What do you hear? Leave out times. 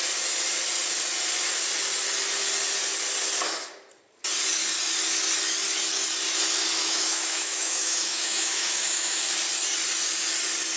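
Kärcher K2 electric pressure washer running: a steady motor hum under the loud hiss of the high-pressure jet blasting dirt off floor tiles.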